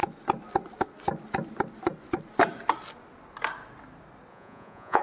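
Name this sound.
piston tapping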